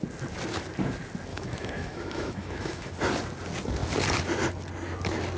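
Soft footsteps on gravel, a few scuffing steps with the clearest about two and a half and three and a half seconds in, over a faint low hum.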